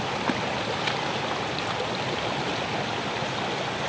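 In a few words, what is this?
waterfall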